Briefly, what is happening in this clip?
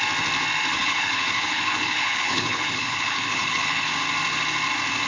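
King Canada KC-20VS-2 milling machine with a half-inch 4-flute end mill cutting brass bar stock.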